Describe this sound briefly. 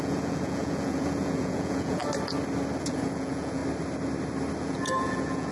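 Steady road and engine noise from inside a moving vehicle's cab, with a constant low hum.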